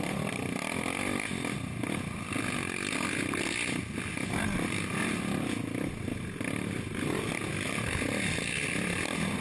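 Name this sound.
ATV engine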